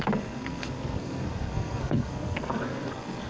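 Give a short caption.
Water splashing and slapping against a small boat's hull.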